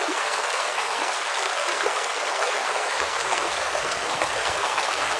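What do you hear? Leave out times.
Shallow babbling brook running over a stony, pebbly bed: a steady, even rush of water.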